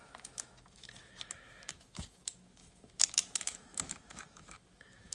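Hands twisting the plastic screw cap off an applesauce squeeze pouch: a run of small plastic clicks and crackles with handling of the pouch, loudest a little past the middle.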